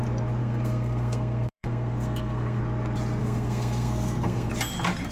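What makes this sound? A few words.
liquid pouring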